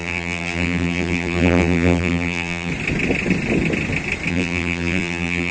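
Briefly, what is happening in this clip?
A motor vehicle's engine running nearby.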